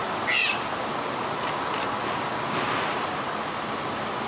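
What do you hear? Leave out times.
Steady high-pitched insect trilling over an even outdoor hiss, with three short chirps.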